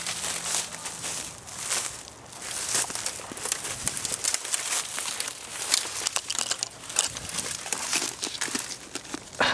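Dry twigs and brush crackling and snapping, with rustling of dry leaves, as someone moves through the undergrowth. It comes as a dense, irregular run of small cracks and rustles.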